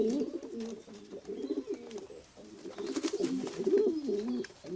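Several pigeons cooing: low, wavering coos that overlap almost without a break.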